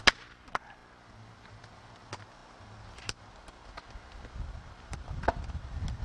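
Dead wood cracking and snapping as a dead pine sapling is pulled down by hand: a few sharp cracks, the loudest about half a second in. A low rumble builds near the end.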